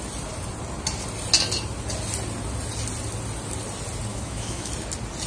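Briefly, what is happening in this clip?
Chicken masala sizzling as it fries in a wok while it is stirred with a plastic spatula, with a few sharp scrapes and knocks of the spatula against the pan.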